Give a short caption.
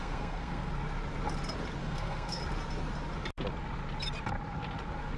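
Outboard motor of an inflatable boat running steadily.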